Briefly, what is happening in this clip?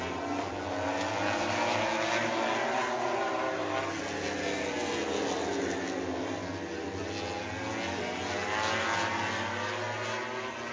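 Several racing motorcycle engines running at once, their pitches rising and falling and crossing one another as they pass and change speed.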